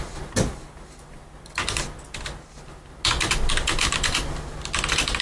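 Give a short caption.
Typing on a computer keyboard: a few scattered keystrokes.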